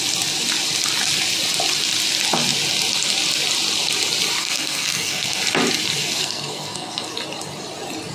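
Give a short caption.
Chopped garlic and whole dried red chillies sizzling in hot ghee in a frying pan, a steady crackling sizzle with scattered pops and a couple of louder ones.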